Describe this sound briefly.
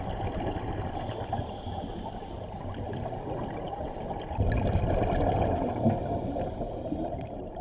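Scuba diver breathing underwater through a regulator.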